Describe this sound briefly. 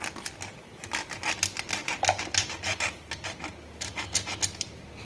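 A flat steel hand file rasping over a small part in quick back-and-forth strokes.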